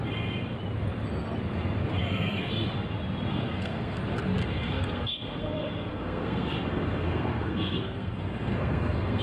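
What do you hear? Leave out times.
Loud, steady road traffic noise.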